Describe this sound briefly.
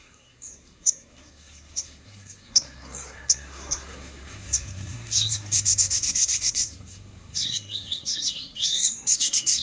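Sunbird singing in bursts of rapid, high-pitched chirps and trills, separated by single sharp chips.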